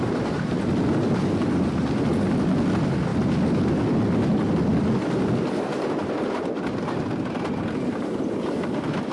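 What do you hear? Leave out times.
Wooden roller coaster train heard from on board, running over the track with a loud, steady rumble of wheels on the wooden structure.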